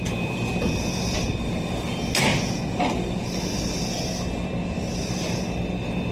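Meitetsu electric commuter train standing at the platform with its doors open, its equipment giving a steady low hum with a thin high whine. A single sharp knock about two seconds in, then a fainter one just after.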